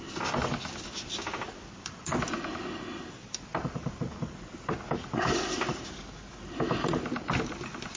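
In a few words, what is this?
plastic handling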